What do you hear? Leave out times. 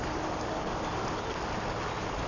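Surf washing and wind buffeting the microphone, a steady rushing noise throughout.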